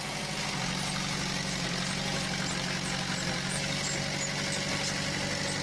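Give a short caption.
Diesel engine of heavy earthmoving equipment running steadily.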